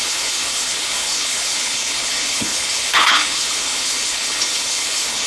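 Ground beef and onion sizzling steadily in a cast-iron skillet, with a short, loud double knock about three seconds in and a few faint clicks.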